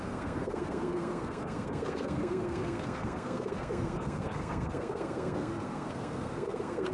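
Pigeon cooing: a low, wavering coo repeated every second or two over a steady background hiss.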